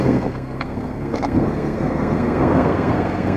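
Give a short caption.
ATV engine running steadily under way on a dirt and gravel trail, with wind rushing over the helmet-mounted microphone and a few sharp ticks.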